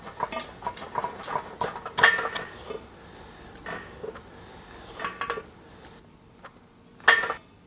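Steel locking pins clinking and tapping against the steel frame of a yoke rack as they are slid into its holes: a string of small metallic clicks, thick at first and then sparser, with one louder ringing clink about seven seconds in.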